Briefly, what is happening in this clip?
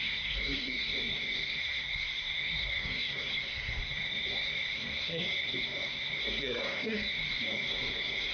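Steady high-pitched chirring of night insects, unbroken throughout.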